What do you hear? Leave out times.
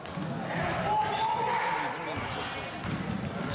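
Sounds of a youth basketball game in a gym: a basketball bouncing on the hardwood court, with many voices of players and spectators calling out over each other, echoing in the large hall.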